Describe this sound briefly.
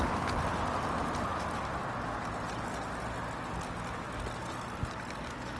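Road traffic.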